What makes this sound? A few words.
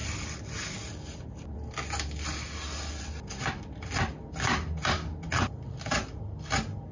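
knife chopping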